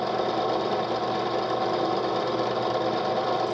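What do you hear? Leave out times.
Drill press running steadily with a sanding drum in its chuck, shaping Baltic birch plywood slingshot blanks.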